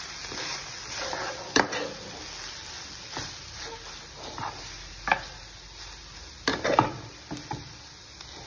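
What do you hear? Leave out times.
Noodles, vegetables and chicken stir-frying in a non-stick frying pan: a steady sizzle that slowly fades.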